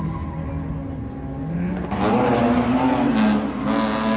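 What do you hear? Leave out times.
Drift cars sliding with tyres skidding, engines revving up and down between shifts.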